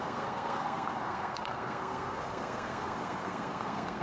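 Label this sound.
car traffic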